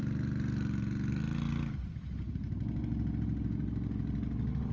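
Can-Am ATV engine revving hard as the quad works through deep greasy clay mud. About two seconds in it drops back suddenly to a lower, steady idle.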